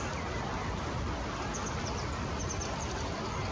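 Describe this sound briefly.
Steady low outdoor rumble, with a small bird's high, thin chirps.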